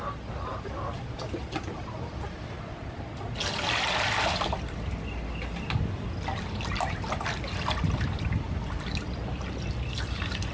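Squid being washed by hand in a large aluminium basin of water: water sloshing and splashing, with a brief louder rush of water about three and a half seconds in.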